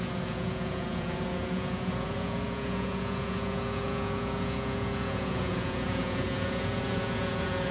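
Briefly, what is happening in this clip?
Forage harvester chopping standing corn for silage, with a tractor pulling the silage wagon alongside.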